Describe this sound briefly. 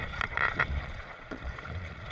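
Kayak paddle strokes on calm sea water.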